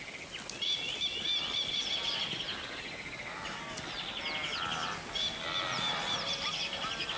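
Several birds calling together: fast repeated high chirps and trills starting about a second in and going on with short breaks, over a faint outdoor background.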